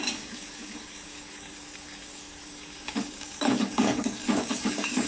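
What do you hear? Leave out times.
A steel spoon stirs and scrapes around an aluminium pot as a tempering of green chilies, curry leaves and garlic fries in hot oil.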